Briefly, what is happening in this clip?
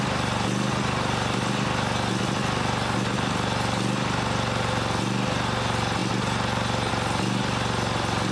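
Great Dane Super Surfer stand-on commercial mower's engine running unevenly.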